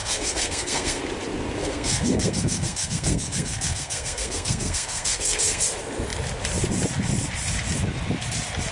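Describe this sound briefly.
Sandpaper rubbed back and forth by hand over a car's painted body panel in fast, even strokes, pausing briefly a couple of times.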